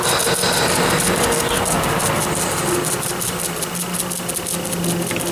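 Foam sponge brush dabbing wet black paint up and down onto a craft foam sheet: a quick, steady run of soft pats.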